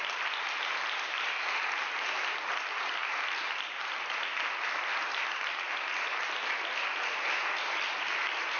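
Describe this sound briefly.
An audience applauding: many people clapping at once at an even, sustained level.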